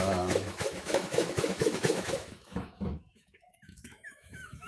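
A litter of young puppies squeaking and whimpering, with rapid scuffling and pattering over the first two and a half seconds, then short high squeaks near the end.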